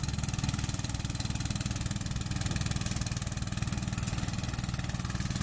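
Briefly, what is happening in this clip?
Riding lawn mower engine running steadily as the mower cuts and shreds tall, dense brush.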